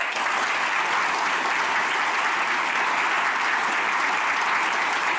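Audience applauding: a dense, steady clapping that holds an even level throughout.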